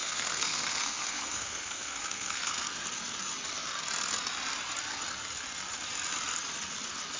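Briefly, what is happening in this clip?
A small battery-powered toy car and a toy locomotive run on segmented plastic tracks, making a steady clattering rattle of little wheels and motors.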